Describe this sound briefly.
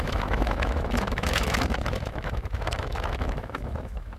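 Wind buffeting the microphone of a camera in a moving car: a heavy low rumble that rises and falls, with road noise underneath.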